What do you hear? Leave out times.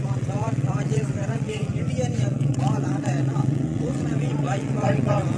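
Men's voices talking.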